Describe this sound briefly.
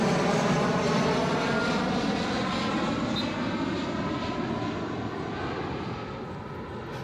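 Airplane flying overhead.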